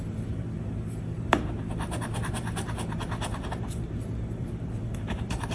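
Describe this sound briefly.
A coin scratching the coating off a scratch-off lottery ticket in quick, faint, repeated strokes, with a few louder clicks along the way.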